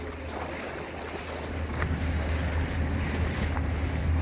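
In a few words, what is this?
boat horn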